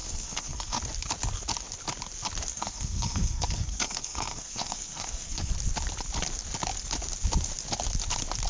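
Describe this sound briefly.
Hoofbeats of several horses trotting and loping over dry ground, a dense, uneven clatter of clip-clops.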